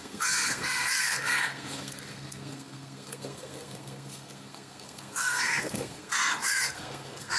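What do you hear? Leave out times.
House crows cawing repeatedly while feeding as a flock: short, harsh caws, some single and some in quick runs of two or three, about a dozen in all.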